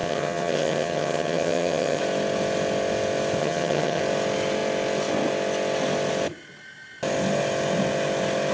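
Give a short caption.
Portable electric pressure washer running steadily, its motor humming under the hiss of the water jet spraying a car's wheel and side.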